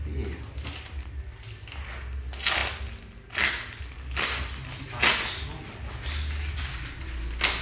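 Short crunching rustles, about five over several seconds, as hands press and work loose potting medium around a small plant in a plastic pot, over a low steady hum.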